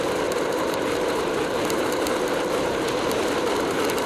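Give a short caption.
Road bike at racing speed in a pack.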